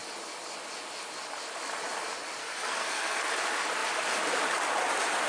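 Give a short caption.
Small sea waves washing up onto a pebble beach and rolling back over the stones.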